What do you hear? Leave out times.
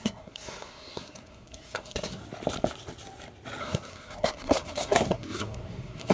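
Cardboard box and packaging being handled.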